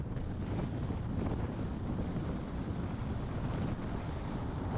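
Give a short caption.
Steady wind and road noise of a moving car heard on the camera's microphone.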